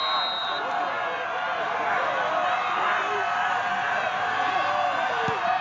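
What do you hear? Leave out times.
Football crowd of spectators and players, many voices shouting and cheering at once through a field goal attempt.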